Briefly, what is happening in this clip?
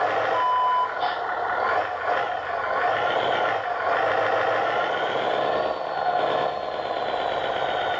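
RC engine sound module playing a simulated Scania 143 V8 truck engine through a small speaker.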